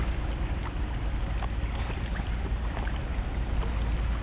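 Soft sloshing and lapping of pond water as a young horse and two people swim through it, over a steady low rumble.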